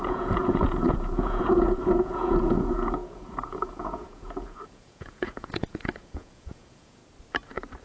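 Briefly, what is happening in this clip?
Steady rumble of riding down a gravel mountain track: tyres crunching over loose stones with wind buffeting the camera microphone.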